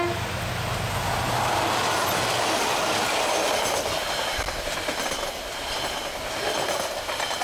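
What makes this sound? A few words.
freight train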